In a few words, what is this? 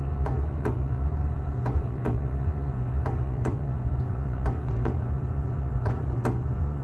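coffee maker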